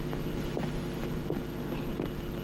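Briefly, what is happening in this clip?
Footsteps and a door being shut.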